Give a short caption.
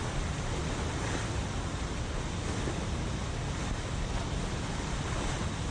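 Fast, turbulent river current rushing below a dam's spillway gates, a steady loud wash of water, with wind buffeting the microphone.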